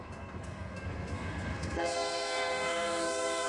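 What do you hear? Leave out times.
Union Pacific diesel locomotive's air horn sounding a long, a short and a long blast for a grade crossing, over the rapid ticking of the crossing bell.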